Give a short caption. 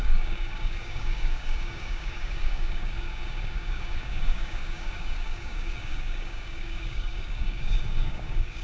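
Wind buffeting the microphone of a bicycle-mounted action camera while riding, over a steady rush of tyre and street traffic noise.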